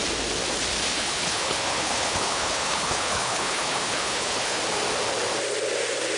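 Wind rushing over a biplane's wing-mounted camera in flight: a steady, noisy roar of airflow with the engine underneath. About five and a half seconds in it cuts abruptly to a steadier drone with a low, even engine tone.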